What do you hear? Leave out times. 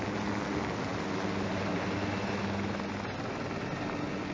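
AH-1Z Viper attack helicopter running.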